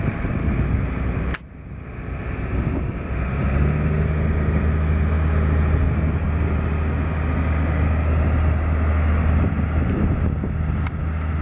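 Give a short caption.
A New Holland 8970 tractor's Ford 7.5-litre six-cylinder turbo diesel running steadily as the tractor drives.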